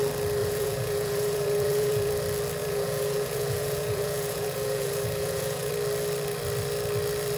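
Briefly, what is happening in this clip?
Electric HVAC vacuum pump running with a steady, even hum as it evacuates an air-conditioning system's refrigerant lines, the vacuum still coming down.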